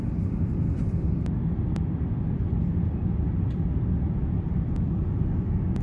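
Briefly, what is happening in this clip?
Steady low rumble of engine and air noise inside an Airbus A350-900 passenger cabin, with a few faint ticks.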